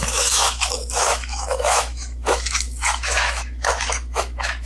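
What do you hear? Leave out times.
Close-miked crunching and chewing of crisp, crumb-coated fried fish and french fries: dense, crackly bites one after another over a steady low hum.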